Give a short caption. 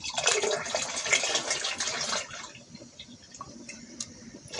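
Milky liquid being poured into a plastic bucket, splashing as it lands. It comes in two pours.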